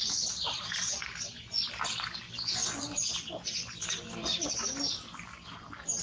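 Small birds chirping, with many short high-pitched calls one after another.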